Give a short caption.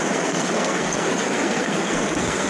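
Shallow moorland stream rushing and rippling over rock slabs close by: a steady, even sound of running water.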